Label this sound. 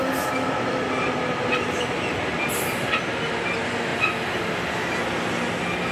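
passenger train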